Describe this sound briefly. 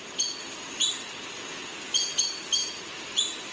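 Buff-banded rail calling: short, sharp, high-pitched notes, often in quick clusters of two or three, repeated over and over above a steady hiss.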